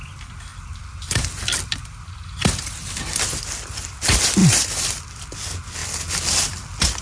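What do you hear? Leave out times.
Metal digging spade chopping into the soil and base of a bamboo shoot to cut it loose from the clump.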